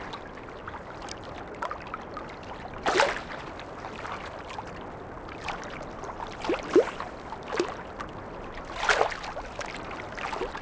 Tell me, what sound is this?
Gentle waves lapping against rocks on a lake in Eastern Washington.